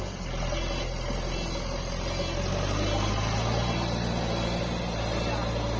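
JCB loader's diesel engine running steadily as the machine works through snow, a low engine drone with a steady whine above it.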